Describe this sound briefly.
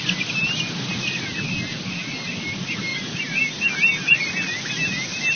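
Birds chirping and twittering steadily. Short bursts of sharp, higher clicking notes come a few times.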